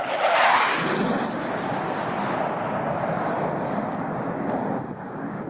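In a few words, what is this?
jet aircraft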